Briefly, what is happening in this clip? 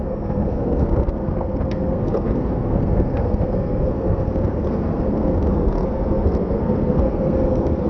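Steady wind and road rumble from a road bicycle ridden at race speed, heard on the rider's camera microphone, with small clicks and rattles throughout.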